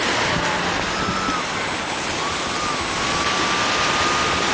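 Radio-controlled aerobatic plane's motor giving a faint, thin high whine that shifts a little in pitch, under a loud rush of wind on the microphone and surf.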